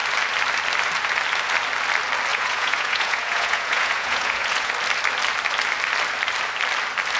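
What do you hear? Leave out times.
Concert audience applauding, a steady wash of many hands clapping.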